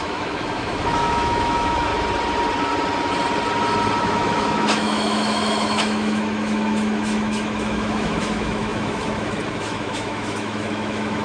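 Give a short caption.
Metal lathe turning a steel shaft: steady motor and spindle hum with the scraping of the cutting tool in the cut.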